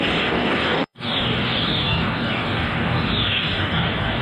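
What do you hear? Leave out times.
Roadside outdoor ambience.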